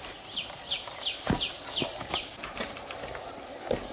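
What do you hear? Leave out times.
Irregular sharp knocks and taps of manual building work.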